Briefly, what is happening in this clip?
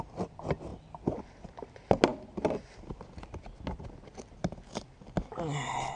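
Duct tape being picked at and peeled off a cardboard shipping box: irregular crackling, tearing and rustling.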